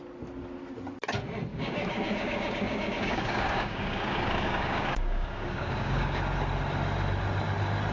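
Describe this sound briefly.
Farm machinery engines running, changing abruptly several times.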